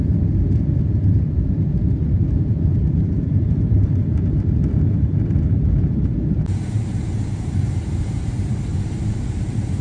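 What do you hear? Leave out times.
Steady low rumble of a jet airliner's engines and airflow heard inside the cabin.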